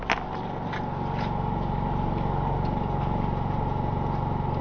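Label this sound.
angle grinder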